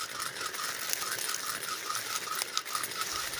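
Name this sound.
leaves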